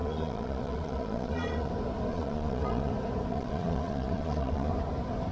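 Steady background rumble of street noise, with a brief faint higher tone about a second in.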